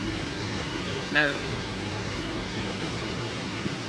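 Steady mechanical hum with an even hiss and one constant tone, like indoor ventilation running; a woman says a short "um" about one and a half seconds in.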